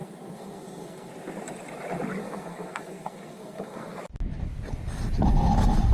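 Paddling a Wenonah Prism ultralight solo canoe: quiet water sounds with a few light knocks, then from about two-thirds through, loud wind buffeting on the microphone with splashing from the paddle strokes.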